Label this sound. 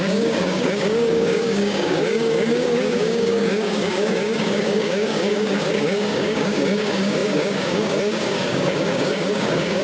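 motocross bikes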